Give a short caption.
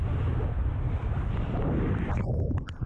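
Wind buffeting the microphone of a surfboard-mounted camera over rushing water as the board moves through the sea.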